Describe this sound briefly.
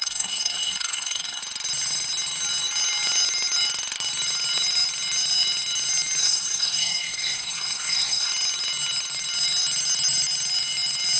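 Emdeko model 115-A spring-wound heat detector bell ringing continuously: its clapper strikes the 6½-inch metal gong, giving a loud, steady, high metallic ring with many overtones.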